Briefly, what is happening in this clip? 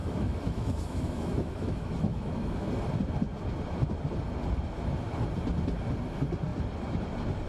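Molli narrow-gauge steam train running, heard from aboard: wheels clicking steadily over the rail joints under a faint steady whine.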